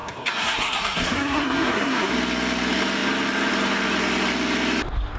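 A car engine starting, with a sudden jump to full loudness about half a second in, then running loudly and steadily. It cuts off abruptly shortly before the end.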